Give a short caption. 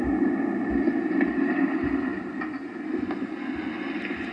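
Small built-in speaker of a 1981 Zenith 5-inch portable TV playing a program's soundtrack: a steady rumble of car driving noise, with no talking.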